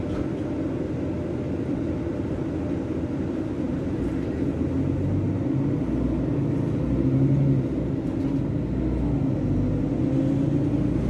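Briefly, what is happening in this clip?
City bus running, heard from inside the passenger cabin: a steady engine drone with road noise, its pitch rising and falling as the bus moves off and changes speed.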